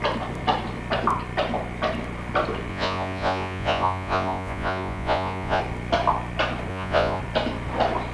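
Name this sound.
dog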